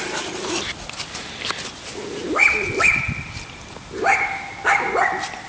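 Chocolate Labrador retriever puppy giving a few short, high-pitched yips, about halfway through and twice more near the end.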